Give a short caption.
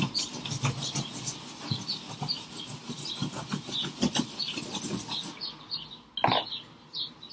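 Stick of charcoal rubbed and scratched across drawing paper in quick repeated strokes, going over the paper again to darken its mid-tone.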